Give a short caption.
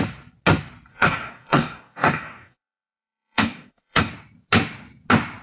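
Hatchet used as a hammer, striking the wooden poles and slats of a door frame.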